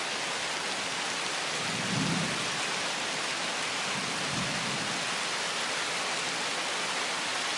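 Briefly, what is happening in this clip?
Steady rainfall on forest foliage.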